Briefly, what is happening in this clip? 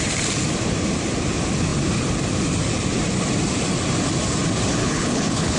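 Ocean waves breaking on the shore: a steady rushing wash.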